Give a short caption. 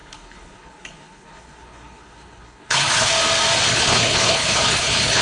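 A reciprocating saw (Sawzall) cutting through the aluminium center differential housing of a Subaru 5-speed transmission.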